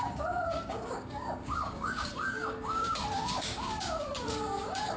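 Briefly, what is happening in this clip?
Nineteen-day-old puppies whimpering.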